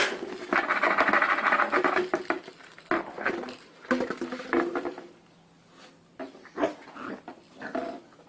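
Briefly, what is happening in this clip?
An empty plastic bottle being bitten, pawed and knocked about by a small dog.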